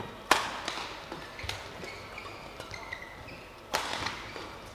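Badminton rackets striking a shuttlecock in a rally: sharp smacks, the loudest about half a second in and another about four seconds in, with fainter hits between. Short squeaks of court shoes on the mat come between the hits.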